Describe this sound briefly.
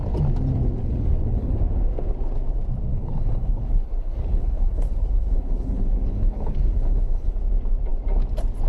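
Off-road vehicle driving slowly over a wet, rutted dirt track: a steady low engine rumble.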